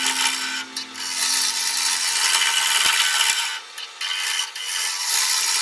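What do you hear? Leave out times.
A gouge cutting a wooden blank as it spins on a lathe: a steady, hissing scrape of the tool on the wood, broken by a few short pauses where the tool comes off the cut.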